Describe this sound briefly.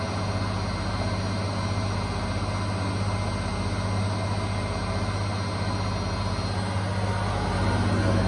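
Tricity Bendix front-loading washing machine in its final spin at about 1000 rpm with an unbalanced load: a steady motor-and-drum hum with a slow, regular throb.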